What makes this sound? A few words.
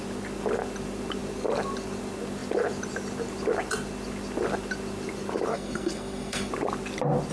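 drinking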